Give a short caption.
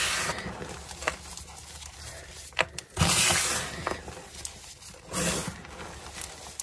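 Hands rubbing, squeezing and sifting crushed gym chalk powder and crumbles.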